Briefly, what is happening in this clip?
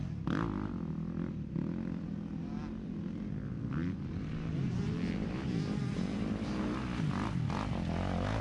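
Motocross dirt bike engines revving hard under load as the bikes labour and spin their rear wheels through deep mud, several engines overlapping.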